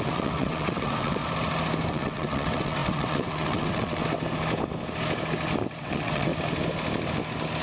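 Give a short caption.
1990 Laymor 6H road sweeper running, its engine turning over steadily while the rotary broom scrubs the pavement with a constant brushing hiss.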